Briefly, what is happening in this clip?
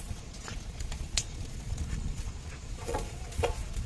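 Light clicks and taps of handling as roasted whole chickens are worked off a wooden stick and set down on a steel plate, over a low steady rumble.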